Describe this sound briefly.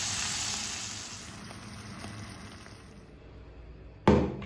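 Chicken and mushrooms sizzling in a nonstick frying pan as cream is poured over them.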